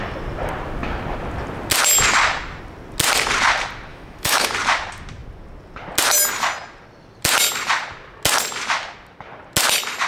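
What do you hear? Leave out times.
Suppressed .22 LR CZ Scorpion fired shot after shot at a steel gong, about twenty times in all.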